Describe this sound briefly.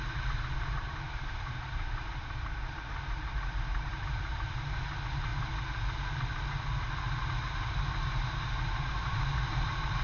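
Airflow over a hang glider in flight, heard as steady wind rush and low buffeting on a camera mounted to the glider's wing, with faint steady higher tones running above it.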